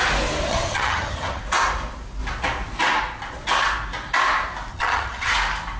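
Match struck again and again against the side of a matchbox: about eight short, sharp scrapes, roughly two-thirds of a second apart.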